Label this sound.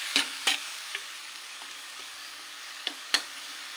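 stir-frying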